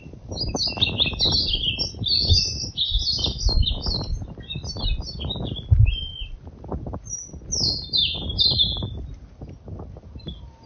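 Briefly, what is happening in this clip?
Cattle grazing close by, tearing and chewing grass in quick crunching bites.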